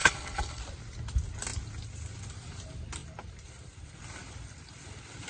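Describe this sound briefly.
A man climbing a tree: a few sharp snaps and knocks among branches and leaves.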